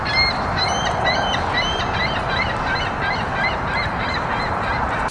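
A flock of birds calling: many short calls, several a second, over a steady rushing background noise. The sound cuts off abruptly near the end.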